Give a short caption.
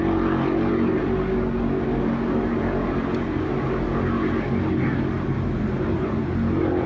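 Steady drone of distant engines, several held low tones together with a wash of noise.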